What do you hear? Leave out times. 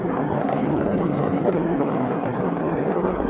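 Wind rushing over the microphone of a motorcycle riding at highway speed.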